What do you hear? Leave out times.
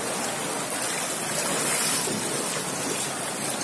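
Steady rushing hiss of heavy monsoon rain and fast-flowing floodwater.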